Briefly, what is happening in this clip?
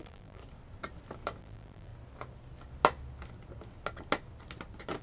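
Handling noises: scattered sharp clicks and knocks, irregular and of varying loudness, as blue gloves are pulled on and a metal can of dope is picked up and handled on a glass tabletop.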